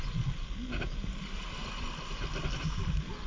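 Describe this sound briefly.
Seaside ambience: small waves lapping at the water's edge under a choppy rumble of wind on the microphone, with a few sharp clicks.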